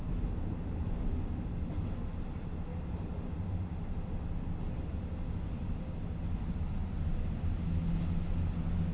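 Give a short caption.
Cabin running sound of a KiHa 54 diesel railcar at about 55 km/h: the steady low drone of its twin Niigata DMF13HS diesel engines and the rumble of the wheels on the rail.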